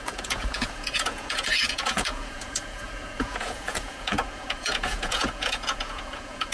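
Irregular small clicks, taps and rattles of hard plastic dashboard trim and wiring being handled by hand inside a car's open stereo bay.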